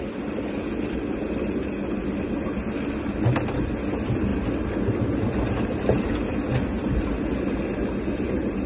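Steady outdoor noise of wind and water, with a few short knocks and splashes as a landing net of live fish is worked from a net cage into a plastic barrel.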